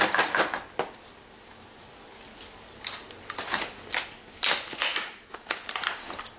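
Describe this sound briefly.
Gold Christmas ball ornaments clicking and clattering against one another and a clear plastic storage tube as they are dropped into it, in a few short runs of clicks with handling rustle between.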